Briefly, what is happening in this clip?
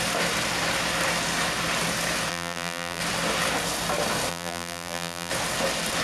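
Ground beef filling with onion, garlic, olives and chopped tomato sizzling steadily in a pot over a gas burner while a wooden spoon stirs it.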